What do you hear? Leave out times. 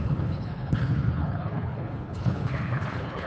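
Volleyball being struck during a rally.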